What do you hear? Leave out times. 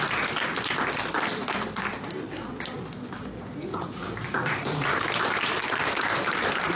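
Audience applauding in two rounds of clapping.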